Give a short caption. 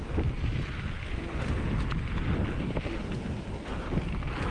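Wind buffeting the microphone, a dense rushing noise with a heavy low rumble throughout.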